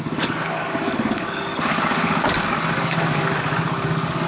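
Car engine idling with a steady low hum, and a car door slammed shut once about two seconds in.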